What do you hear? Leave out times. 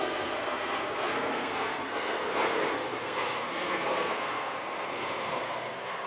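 Jet engines of a Boeing 767-300 on landing approach: a loud, steady rush.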